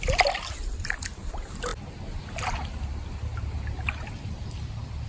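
Bare feet splashing through shallow creek water, one step about every second, fading as the wader moves away.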